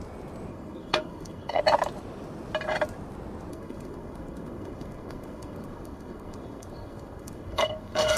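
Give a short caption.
Food sizzling in a cast iron frying pan over a crackling campfire.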